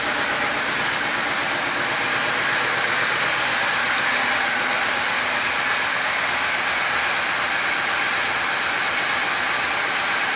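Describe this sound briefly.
2000 Yamaha Royal Star Venture LTD's V-four engine idling steadily.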